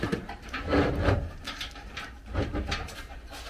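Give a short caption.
Hands working furnace wiring and parts: wire bundles and plastic connectors rustling and clicking as the control board is lifted and the sheet-metal blower housing is shifted.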